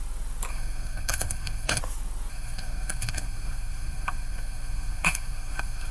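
Scattered clicks of a computer keyboard and mouse, about a dozen irregular taps, with a louder one near two seconds in and another just after five seconds, over a faint steady hum.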